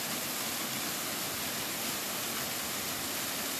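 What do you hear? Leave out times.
Waterfall: a steady, unbroken rush of water falling down a rock face and splashing at its foot, with a strong high hiss.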